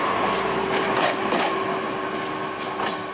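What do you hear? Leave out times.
SNCF AGC B 81500-series bimode railcar passing close by on its diesel engines, with a steady drone of engine and running gear. Its wheels make a quick, uneven run of sharp clicks over the track.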